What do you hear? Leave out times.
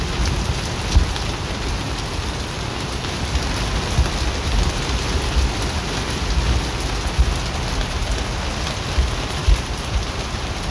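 Heavy rain falling steadily in a thunderstorm, with a constant low rumble underneath and a few sharper drop impacts now and then.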